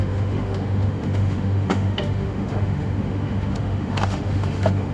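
A few light, sharp metal clicks and taps of car parts and tools being handled during an engine-mount replacement, over a steady low hum.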